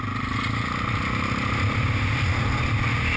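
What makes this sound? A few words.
dirt bike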